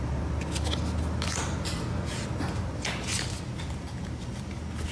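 Tarot cards being handled: a few short, soft clicks and slides of card stock as one card is laid on the stack and the next is picked up, over a faint, steady low hum.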